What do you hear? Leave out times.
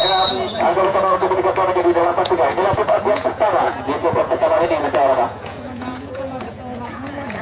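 Men's voices shouting and calling around a sand volleyball court, with a few sharp ball strikes.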